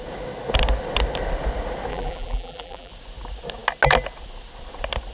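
Mountain bike riding a dry dirt trail: light tyre rumble and scattered rattling clicks from the bike, with one loud clunk about three and a half seconds in.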